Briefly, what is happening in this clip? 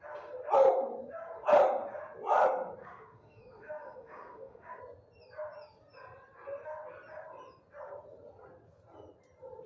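Dogs barking in a shelter kennel block: a constant run of overlapping barks.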